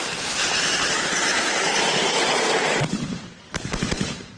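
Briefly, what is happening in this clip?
Consumer fireworks going off.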